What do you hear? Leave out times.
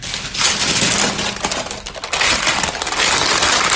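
Baking paper crinkling and rustling as it is handled and lifted with the dough on it and laid into a metal baking tray.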